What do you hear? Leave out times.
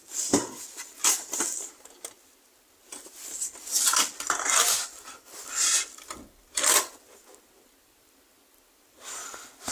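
Handling noise from a DVD case being turned over in the hands: scattered scrapes, rustles and light clicks.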